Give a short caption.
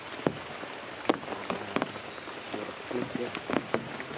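Steady rain falling on wet rocks and leaves, with many separate drops ticking sharply close by.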